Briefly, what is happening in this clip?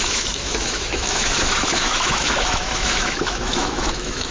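Mountain bike tyres rolling over a wet, muddy dirt path, with a steady gritty crackle and the squelch and splash of mud and puddle water.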